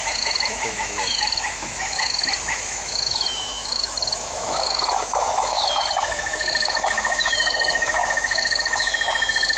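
Evening chorus of frogs and insects. A short, high, pulsed call repeats about once a second, several times with a falling whistle after it. From about five and a half seconds in, a long steady trill joins, over a scatter of clicky calls.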